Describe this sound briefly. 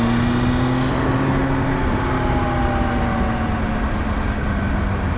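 Motorcycle engine pulling away, its revs climbing.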